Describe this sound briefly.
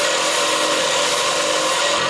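A cloth pressed against a zelkova plate spinning on a wood lathe to rub on finish.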